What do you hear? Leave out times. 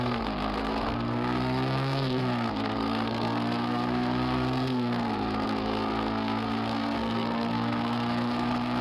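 Motorcycle engine running close by and loud.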